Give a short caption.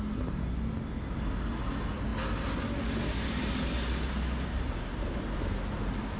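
City street traffic.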